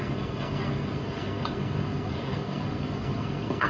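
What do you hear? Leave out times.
A metal fork clinking a few times against a ceramic bowl while cubes of raw salmon are stirred, over a steady low hum.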